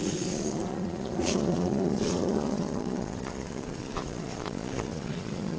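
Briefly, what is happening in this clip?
A steady low mechanical hum, like a motor or engine running, throughout, with a few short clicks.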